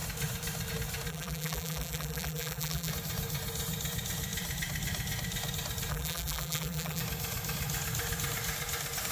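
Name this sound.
steam engine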